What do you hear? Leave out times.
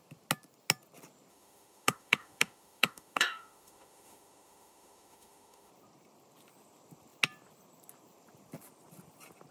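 Cleaver chopping raw squirrel meat on a thick wooden plank.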